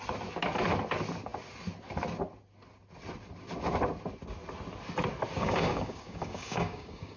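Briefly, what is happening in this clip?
Handling noises: irregular clicks, knocks and rubbing as objects are moved about.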